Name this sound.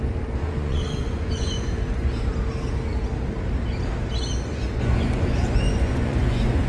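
bird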